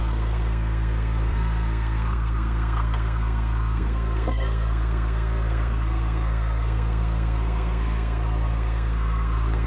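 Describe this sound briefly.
Medium-duty diesel truck engine idling steadily, with a couple of short metallic clinks as steel towing hardware is handled.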